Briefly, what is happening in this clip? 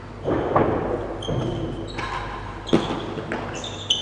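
A real tennis rally: the hard ball is struck by rackets and rebounds off the walls, floor and sloping penthouse roof in a run of sharp, irregular knocks that echo in the enclosed court.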